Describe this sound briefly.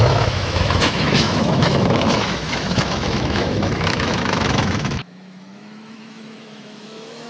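Off-road vehicle's engine running loud as it jumps a sand dune, with several sharp knocks as it crashes and tumbles in the sand.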